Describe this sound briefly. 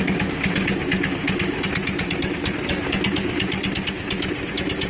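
Vintage Svoboda tractors' single-cylinder engines chugging as they drive past.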